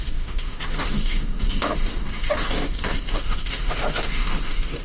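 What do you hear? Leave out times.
Metal spoons and forks scraping and clinking against cooking pots and plates as fried fish and rice are dished out, in irregular clinks and scrapes.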